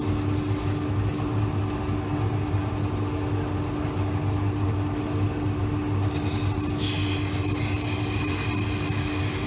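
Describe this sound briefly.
Wood lathe running with a steady hum, spinning a small wooden drawer knob in a chuck while hand turning tools cut it, the cutting coming and going as a scratchy hiss.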